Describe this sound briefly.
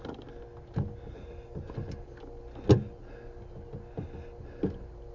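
Plastic coolant reservoir tank knocking and clicking against its mounting as it is worked around to seat its tabs in their locating holes: scattered knocks.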